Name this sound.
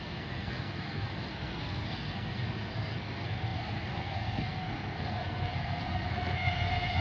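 freight train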